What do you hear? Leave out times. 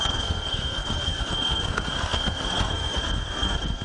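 Twin 70 mm electric ducted fans of an E-flite Su-30 model jet running with a loud rushing whine.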